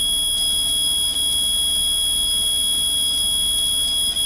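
Steady background noise of the recording: a low hum with faint, constant high-pitched whine tones and light hiss, and nothing else.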